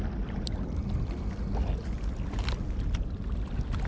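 Wind buffeting the microphone, a steady low rumble, with a few light sharp clicks.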